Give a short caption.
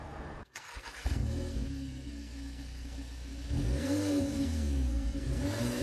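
Audi A1 Sportback petrol engine.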